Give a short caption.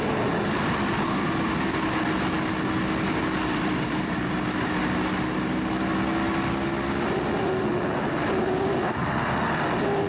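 2018 Yamaha R1 crossplane inline-four, with the cat deleted and a slip-on exhaust, under way at highway speed.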